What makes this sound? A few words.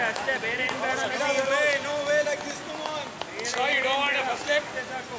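voices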